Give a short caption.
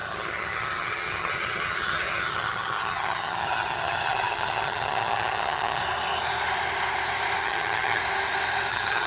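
Sugarcane harvester running steadily close by as it works through the cane.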